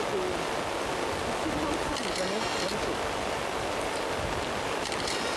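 Steady rushing outdoor background noise, with a few faint, brief snatches of quiet voices.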